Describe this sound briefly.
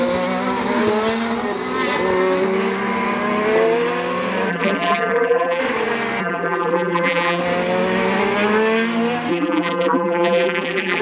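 Several IndyCar race cars' 2.2-litre twin-turbo V6 engines at speed, overlapping: the engine notes climb through the gears and drop on downshifts for the corners, again and again.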